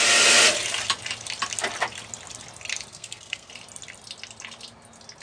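Water splashing and dripping: a brief rush in the first second, then scattered drips that thin out and grow fainter, over a faint low steady hum.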